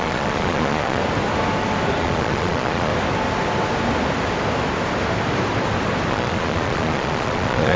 Τα Παπάκια, Πινδάρου, Ξάνθη, Ελλάδα - Park Nisaki/ Πάρκο Νησάκι- 21:00
River flow, men discussing, people talking distant, cellphone ringing, light traffic.